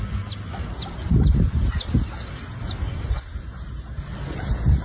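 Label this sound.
chick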